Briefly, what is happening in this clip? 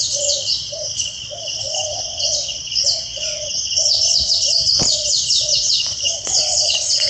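Morning forest chorus: a steady high-pitched shrill of insects that swells in bouts of rapid pulsing.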